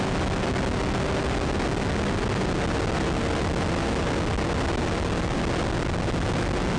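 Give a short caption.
Skip Barber open-wheel formula race car's engine at high, steady revs at full speed, heard from the onboard camera over heavy rushing noise.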